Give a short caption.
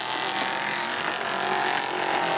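Rally car engines running and revving hard, their pitch rising and falling as the cars accelerate and lift off.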